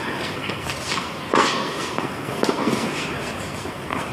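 A few sharp, short knocks on an indoor hard tennis court, the two clearest about a second apart, over the quiet hum of the hall.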